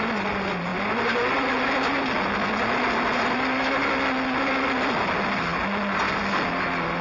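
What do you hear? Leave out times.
Rally car engine heard from inside the cockpit, driven hard: the revs climb and drop over and over as the driver accelerates and lifts.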